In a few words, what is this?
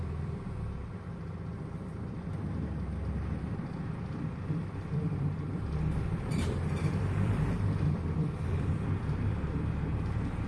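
bus engine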